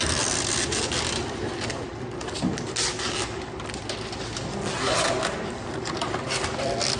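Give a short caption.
Adhesive Velcro strapping being unrolled, its plastic backing peeled off and the tape pressed onto the metal plenum frame: scattered taps and knocks against the metal, with short rustling peels of tape, over a faint steady hum.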